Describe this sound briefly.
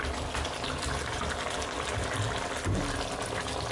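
Crab curry with coconut milk simmering in the pot, a steady patter of small bubbles popping.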